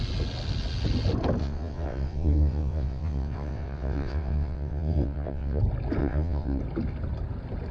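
Wind buffeting the microphone, with water lapping and slapping against a small boat's hull.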